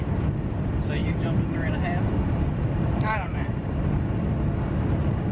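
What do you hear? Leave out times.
Steady engine and road drone inside a moving truck's cab, with a person's voice over it throughout.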